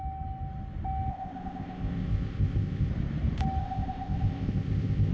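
Ram Rebel's 3.0-litre twin-turbo inline-six running just after start-up, heard from inside the cab as a low rumble that grows louder after about a second. A dashboard chime sounds three times as steady beeps about a second long, and the last beep starts with a click.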